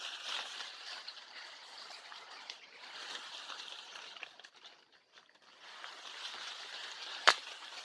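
Bamboo leaves and thin stems rustling and scraping as they are pushed aside by hand, with a single sharp click about seven seconds in.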